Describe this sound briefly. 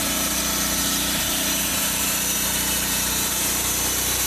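Wood-Mizer LT40 portable band sawmill running steadily, its engine under load as the band blade saws through a squared log.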